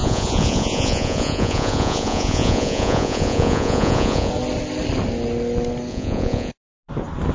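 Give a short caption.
Racing cars' engines going by at speed on a circuit, a loud roar with engine notes climbing in steps through gear changes.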